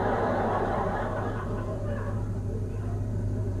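Studio audience laughing. The laughter is loudest at first and dies away over about two to three seconds, leaving a steady low hum.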